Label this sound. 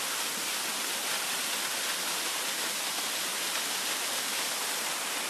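waterfall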